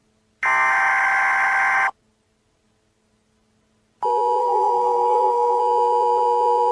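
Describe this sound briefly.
Emergency Alert System tones.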